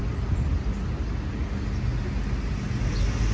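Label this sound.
car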